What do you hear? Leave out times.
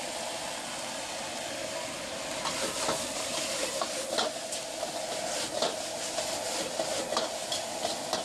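Fried noodles and greens sizzling in a carbon-steel wok over a gas flame, with a metal ladle clacking and scraping against the wok as it stirs.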